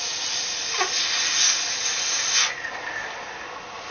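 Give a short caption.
A vape hit taken on an Immortalizer rebuildable dripping atomizer.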